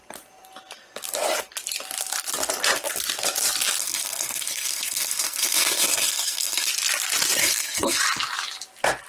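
Crinkly trading-card wrapper being torn open and crumpled, a dense crackling rustle lasting several seconds. Two sharp knocks come near the end.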